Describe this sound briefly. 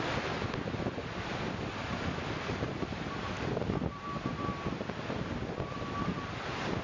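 Wind-driven waves breaking on a shore, a steady rushing wash with wind buffeting the microphone. A thin faint whistle comes and goes several times over it.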